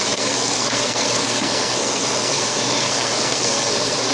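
Bell peppers and onions sizzling steadily in a frying pan, with a few light clicks of a spatula against the pan, the sharpest near the end.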